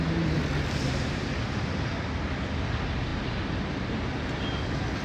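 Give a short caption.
Steady city street traffic noise from passing vehicles.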